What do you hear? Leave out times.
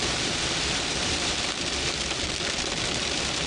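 Heavy rain pelting the body and windshield of a moving car, heard from inside the cabin as a dense, steady patter.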